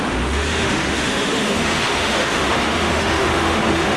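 Ambulance engine running, a steady low hum that comes in about half a second in over a background of noise.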